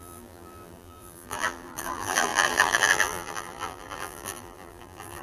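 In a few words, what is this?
RC jet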